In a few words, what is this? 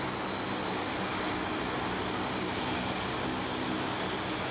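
jet airliner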